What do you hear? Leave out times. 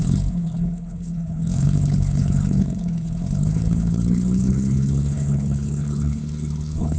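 An off-road 4x4's engine under load, revving up and down as it climbs a muddy bank.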